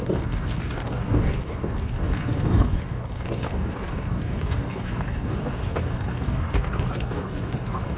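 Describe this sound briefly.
Small wooden fishing boat's inboard engine running steadily at idle, a low even hum, with a few sharp clicks and knocks of handling on board.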